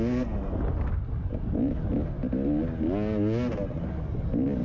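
Dirt bike engine revving hard under riding, its pitch climbing and dropping several times with throttle and gear changes.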